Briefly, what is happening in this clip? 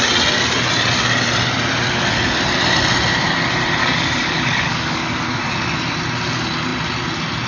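Claas Jaguar forage harvester and the tractor hauling the forage wagon beside it, diesel engines and chopper running steadily, fading slowly as the machines move away across the field.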